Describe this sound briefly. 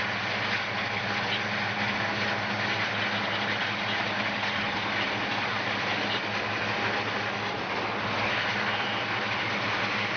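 Steady road and wind noise of a car cruising at highway speed beside a moving freight train, with a low steady drone underneath.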